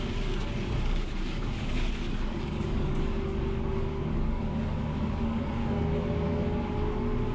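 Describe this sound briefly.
New Holland TM165 tractor's six-cylinder diesel engine running steadily on the road, heard from inside the cab, with a whine that slowly rises in pitch.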